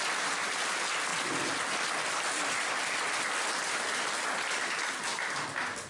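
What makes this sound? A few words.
applause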